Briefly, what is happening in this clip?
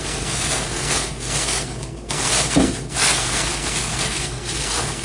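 Thin plastic bag rustling and crinkling as it is stretched over a stainless steel bowl and tucked around its rim, in uneven swells.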